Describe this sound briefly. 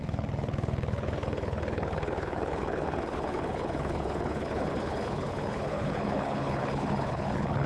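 Aérospatiale AS355F2 Ecureuil 2 twin-turbine helicopter running close by as it hovers low and lifts off.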